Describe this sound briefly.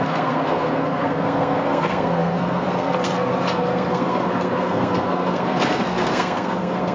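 Škoda 15TrM trolleybus heard from inside the cab while driving, with a steady electric hum over road and tyre noise.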